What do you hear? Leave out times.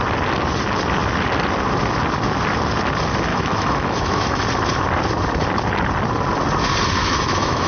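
A vehicle on the move: its engine runs steadily under a loud rush of wind on the microphone.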